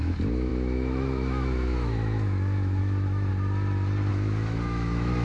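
Yamaha YXZ1000 side-by-side buggy's three-cylinder engine running under throttle. Its pitch dips and picks up again at the start, holds fairly steady, then falls away near the end.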